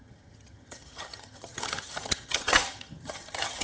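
Deli wrapping paper rustling and crinkling as it is handled, in irregular crackly bursts that start about a second in.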